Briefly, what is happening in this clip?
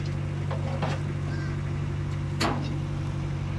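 Excavator engine running steadily while the machine works on a wooden trailer deck, its pitch shifting a few times. Scattered knocks and metal clanks come over it.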